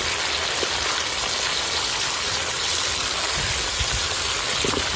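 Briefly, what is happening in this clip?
Raw chicken pieces sizzling in hot oil in a karahi.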